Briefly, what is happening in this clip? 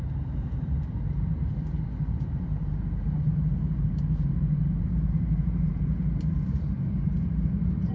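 Steady low rumble of a passenger train running at speed on an elevated viaduct, heard from inside the passenger car.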